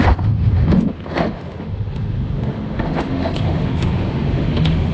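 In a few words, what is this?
scooter engine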